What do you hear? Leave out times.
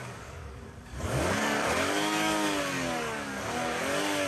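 2021 BMW X6's 3.0-litre twin-turbo inline-six engine blipped repeatedly.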